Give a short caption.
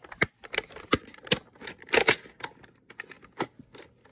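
Irregular plastic clicks and rattles from Nerf foam-dart blasters and darts being handled.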